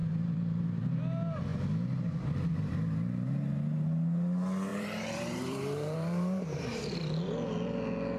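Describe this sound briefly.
Lamborghini V10 engines accelerating hard as the cars pull away and pass, the pitch climbing through each gear and dropping at each shift.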